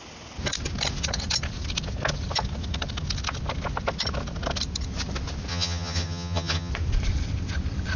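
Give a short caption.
Scattered light metallic clicks and taps from hand tools and parts as the cross slide of a 1939 LeBlond Regal lathe is taken apart with a T-handle hex key.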